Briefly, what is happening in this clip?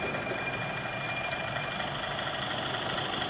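H0-scale model of a Swedish Y6 railbus running on a model railway.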